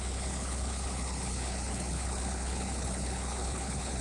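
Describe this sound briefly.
Diesel engine of an LKT forestry skidder running steadily as the machine crawls along in low gear on chained tyres.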